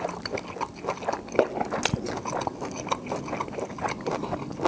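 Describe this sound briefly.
Close-miked chewing and biting of black tiger shrimp meat: a steady run of wet mouth clicks and smacks with some soft crunching.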